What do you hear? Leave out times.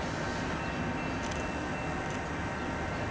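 Intermodal freight train cars rolling past close by, with wheels rumbling and clacking on the rails.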